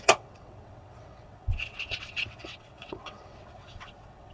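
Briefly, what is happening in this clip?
Hands handling small parts on a workbench.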